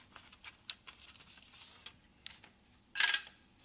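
Hands working wire leads and connectors inside a CX-20 drone's plastic shell: faint scattered clicks and rustles, with a brief louder scrape about three seconds in.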